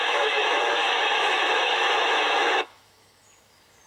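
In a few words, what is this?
CB radio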